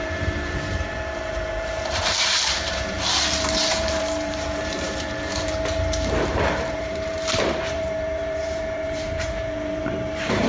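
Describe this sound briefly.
Electric facing tool of an HDPE pipe butt fusion machine running with a steady geared whine as its blades shave the pipe ends.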